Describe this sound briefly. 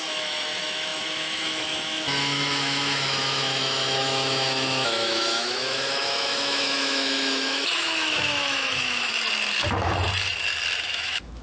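Angle grinder with a 4-1/2-inch metal cutting wheel running and cutting into 4-inch PVC pipe, its motor whine sagging in pitch as the wheel bites.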